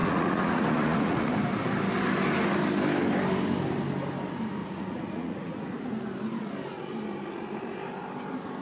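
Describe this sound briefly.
Road traffic.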